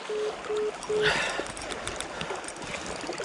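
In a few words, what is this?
river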